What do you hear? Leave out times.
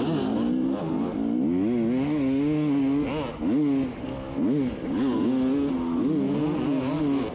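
Enduro dirt bike engines running, the nearest one revving up and down under changing throttle so that its pitch keeps rising and falling.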